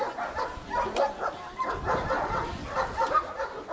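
Dogs barking, many short calls one after another.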